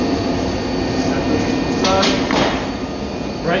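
A single sharp knock about two and a half seconds in, the loudest sound here, as the steel guide-wheel arm of the mobile stretch wrapper is set down on the wooden floor, over a steady background hum.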